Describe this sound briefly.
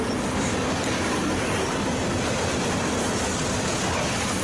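Coal hopper cars of a slow-moving freight train rolling past: a steady, loud rumble of steel wheels on the rails.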